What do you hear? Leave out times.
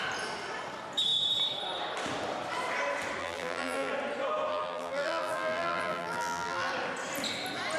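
A basketball being dribbled and bounced on a hardwood gym floor among many indistinct voices of players and spectators, echoing in a large hall.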